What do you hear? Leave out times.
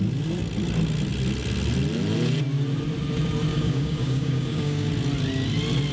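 Engines of several stock compact demolition-derby cars running and revving at once, their pitches repeatedly rising and falling as the cars drive and ram each other.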